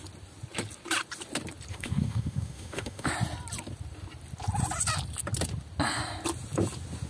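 Freshly caught squid and fishing tackle being handled in a small boat: scattered clicks and knocks with a few short noisy bursts, the sharpest knock about six and a half seconds in.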